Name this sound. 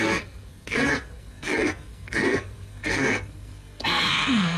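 human voice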